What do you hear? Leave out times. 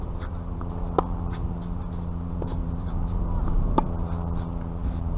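Tennis ball struck by rackets in a rally.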